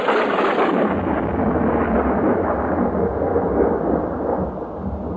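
Thunder rumbling, loud at first and fading gradually over about five seconds.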